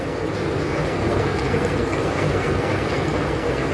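A steady background hum with a low drone, even throughout, and no distinct events.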